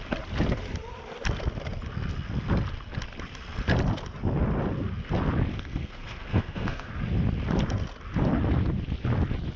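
Wind buffeting the action camera's microphone as a mountain bike, a 2019 Specialized Enduro S-Works, runs fast down a dirt trail, with its tyres rolling over the dirt and frequent short knocks and rattles from the bike over bumps.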